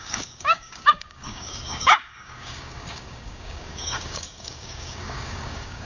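Cavalier King Charles spaniel barking for the ball: about four short, high, rising yips in the first two seconds, then quieter.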